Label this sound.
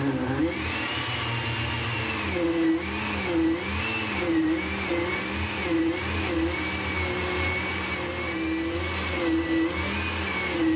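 blender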